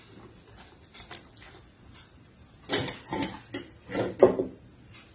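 Soft kitchen handling sounds of a spoon and fingers spreading mashed tapioca on a banana leaf in a steel steamer: faint clicks at first, then a short run of louder scrapes and taps from about three to four and a half seconds in.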